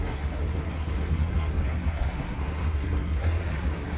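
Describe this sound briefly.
Train rolling by on BNSF track, a steady noise of wheels on rail with some clickety-clack, unbroken and even in level.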